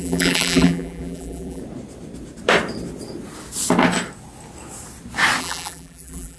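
Sketching strokes of a drawing tool: three short scratchy strokes and one sharp tap about two and a half seconds in, with pauses between them.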